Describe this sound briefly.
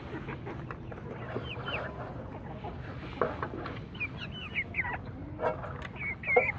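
A flock of hens clucking while they feed.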